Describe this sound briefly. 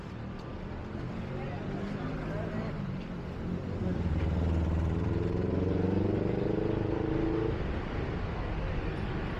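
Busy city street ambience.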